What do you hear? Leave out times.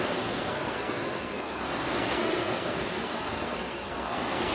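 Concept2 indoor rower's air-resistance flywheel whooshing, surging with each drive and easing on the recovery.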